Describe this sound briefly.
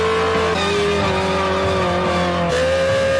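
Motocross dirt bike engine held at high revs, its pitch rising, dipping and holding, while the rear tyre spins in a smoky burnout on asphalt.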